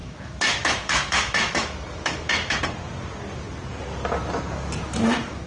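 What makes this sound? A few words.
hammer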